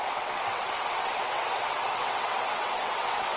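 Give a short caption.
Model railway train, a Class 67 locomotive hauling a rake of eight coaches, running on the layout track: a steady rolling, hissing rumble of wheels on rail.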